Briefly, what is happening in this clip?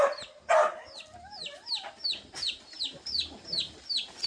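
Chickens.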